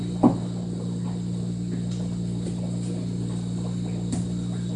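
Puppy chewing and mouthing torn newspaper, with small crinkles and a sharp tap about half a second in, over a steady low hum.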